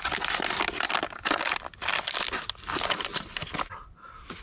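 MRE food pouch being torn open and crinkled as the pound cake is pulled out: a run of crackly, rustling bursts that die down near the end.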